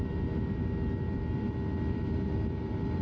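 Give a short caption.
Boeing 737-800 climbing after takeoff, heard from the cabin: a loud, steady rumble with a whine of several engine tones.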